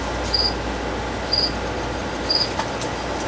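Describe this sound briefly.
A cricket chirping.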